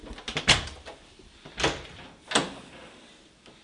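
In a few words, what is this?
handling noise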